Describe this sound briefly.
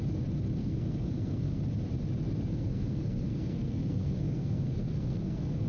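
Boeing 767-300 turbofan engines and runway noise heard from inside the cabin during the takeoff roll: a loud, steady low noise.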